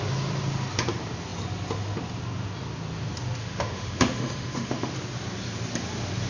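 Scattered light clicks and taps of a screwdriver and screws against the TV's metal chassis as the power supply board is screwed back down. The sharpest click comes about four seconds in, over a low steady hum.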